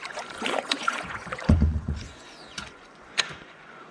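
Kayak on moving water: light water noise with scattered sharp clicks and splashes, and one dull knock against the hull about one and a half seconds in.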